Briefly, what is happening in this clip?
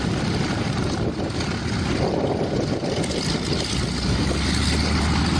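Ford Trimotor's three radial engines and propellers running hard as the airliner takes off, a steady heavy drone.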